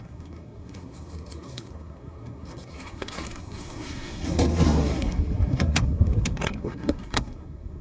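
Rummaging through a handbag in a moving car's cabin: rustling, with several sharp clicks and clinks of things in the purse over a steady low road hum. It grows louder about halfway through.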